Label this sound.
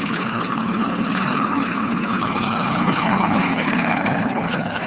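engine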